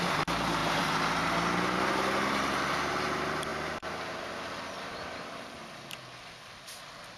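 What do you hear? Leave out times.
Old DAF truck's diesel engine pulling away and driving past.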